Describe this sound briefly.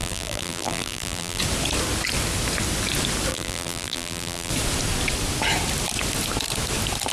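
German Shepherd gnawing a large bone.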